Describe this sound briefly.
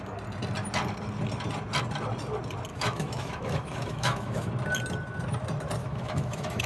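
Crafco Rubber Melter 10 hot-rubber crack-sealing pot rolling over asphalt as it lays sealant.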